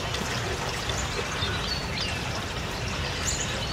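Steady rushing outdoor noise with a few faint, short bird chirps.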